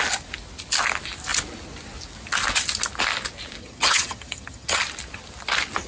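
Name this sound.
footsteps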